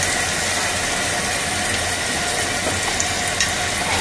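Carrot and chive pancake batter sizzling in hot oil in a frying pan, a steady hiss as it starts to fry. A light tap of chopsticks against the glass batter bowl sounds once near the end.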